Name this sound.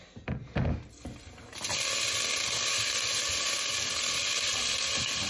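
knife chopping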